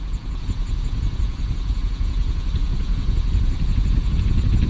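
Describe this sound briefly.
Gyrocopter in flight: steady engine and airflow noise with a heavy low rumble.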